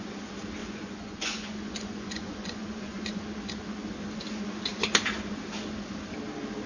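Light clicks and taps from plating food: a spoon against the plate and a dried-parsley spice jar shaken over the dish, with the loudest cluster of clicks about four and a half seconds in. A steady low hum runs underneath.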